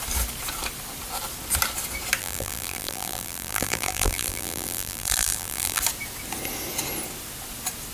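Plastic parts of a Generation Toy GT-2 Tyrant transforming figure clicking and knocking together as hands handle them and line the leg pieces into place. Scattered light clicks, with a louder quick cluster of clicks about five seconds in.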